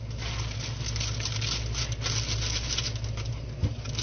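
Thin plastic bag crinkling as it is squeezed and shaken to empty chopped chives into a bowl, with one light tap a little before the end.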